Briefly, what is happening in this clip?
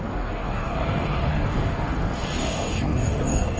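Road traffic at a city junction: a steady low engine rumble that slowly builds as a large coach draws near.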